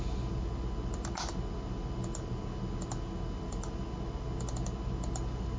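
Sparse computer keyboard and mouse clicks: one sharper click about a second in, then a scattering of soft taps, as a list is copied and pasted into a spreadsheet. A faint steady electrical hum underlies them.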